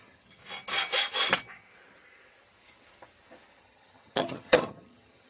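Electrical tape pulled off the roll in a few quick rasping pulls about half a second in, then another short rip ending in a sharp click about four and a half seconds in.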